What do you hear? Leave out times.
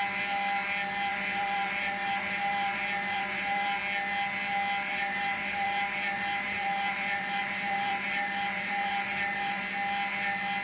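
CNC paint brush handle machine cutting a spinning wooden handle blank: the cutter spindle whines steadily over a continuous wood-cutting noise.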